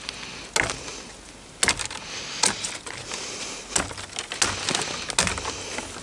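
Large carbon-steel bushcraft knife slashing through thin dry bush stems: a series of about seven sharp cracks, roughly one a second, stopping about five and a half seconds in.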